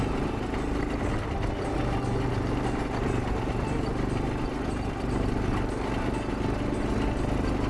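ATV quad bike engine running hard at steady revs while being ridden fast, its thumb throttle held down.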